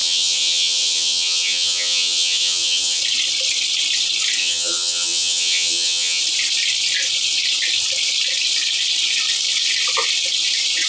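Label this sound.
sizzling butter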